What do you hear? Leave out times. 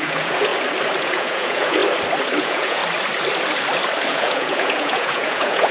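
Shallow woodland creek running over stones, a steady rippling rush of water.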